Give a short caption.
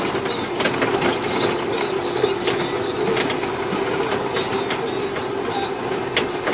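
Semi-truck heard from inside the cab while rolling slowly across a dirt lot: a steady engine drone with a constant hum, over many small rattles and crackles from the cab and the tyres on the dirt.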